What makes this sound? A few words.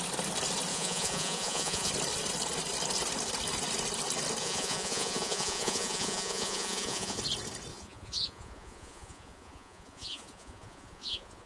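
water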